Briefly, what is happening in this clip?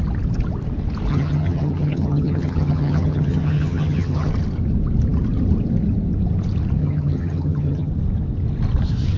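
Wind on the microphone and water lapping against the hull of a small skiff at sea, with scattered light clicks and knocks.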